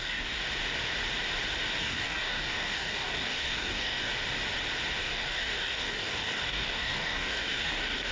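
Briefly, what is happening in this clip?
Mountain stream rushing steadily, an even hiss of running water with no breaks.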